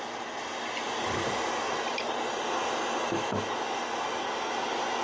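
Steady rush of wind over an RC glider's onboard camera microphone in flight, with a few soft knocks around the middle.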